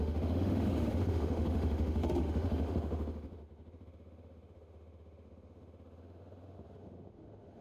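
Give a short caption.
Motorcycle engine being started: a few clicks of the starter.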